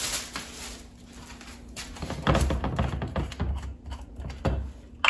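Irregular light clicks and rustles of hands at work, starting about two seconds in: a thin plastic prep glove being handled and a glass olive oil bottle picked up by its cap, with a few soft thuds and one sharper click near the end.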